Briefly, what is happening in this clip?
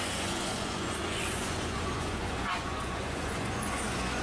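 Heavy diesel trucks driving past in road traffic, their engines running over steady tyre and traffic noise.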